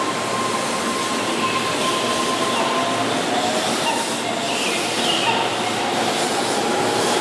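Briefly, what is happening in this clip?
Keihan electric commuter train pulling out of a station platform, its traction motors giving a whine that slowly rises in pitch as it gathers speed, over the steady rumble of the cars.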